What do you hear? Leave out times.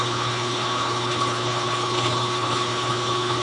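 Benchtop mill-drill running steadily, its milling cutter taking a slow final pass across a cast aluminium bender frame: a steady motor hum with a constant whine over the cutting noise.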